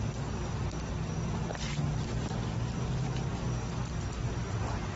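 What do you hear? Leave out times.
Glowing embers of a burnt-down fire ticking, with a few sharp crackles and pops scattered through, over a faint low rumble.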